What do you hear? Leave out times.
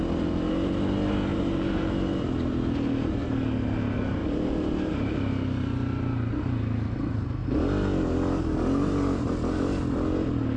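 Honda CRF250F dirt bike's single-cylinder four-stroke engine running while riding, its pitch rising and falling with the throttle.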